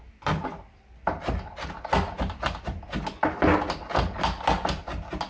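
Kitchen knife chopping fresh ginger on a plastic cutting board. A couple of chops come first, then a steady run of quick chops, about four a second, from around a second in.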